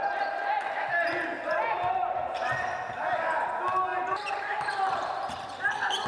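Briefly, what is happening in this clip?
Live basketball game sound in a large gym hall: a basketball bouncing on the court, scattered sharp knocks, and players shouting and calling out throughout.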